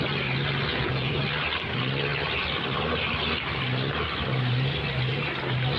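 Small boat's engine running steadily, its low hum wavering, with water rushing and splashing along the hull as the boat moves through shallow river water.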